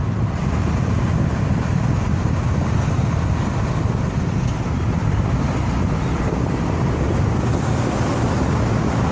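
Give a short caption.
Steady roar of multi-lane highway traffic, a continuous wash of tyre and engine noise with no single vehicle standing out.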